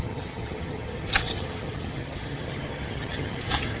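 Metal fishing gear being handled, a fish grip and a large treble-hooked topwater lure, with two sharp clicks, one about a second in and one near the end, over a steady low rumble.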